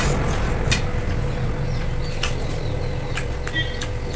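Eating sounds at a meal: scattered small clicks and smacks, over a steady low background hum.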